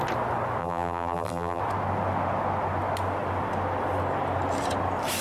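Steady low engine-like hum over outdoor background noise, then a loud, harsh rushing noise for about a second near the end.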